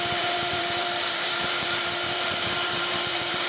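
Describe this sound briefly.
CNC router spindle running at a constant pitch as its bit mills a carved relief into wood, with an even hiss of cutting over the steady hum.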